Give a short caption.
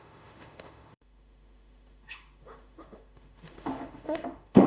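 Two cats fighting.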